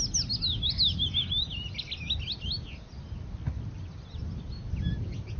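Willow warbler singing one phrase of sweet whistled notes that slides down the scale over about three seconds, followed a little later by fainter, scattered bird notes, over a low steady rumble.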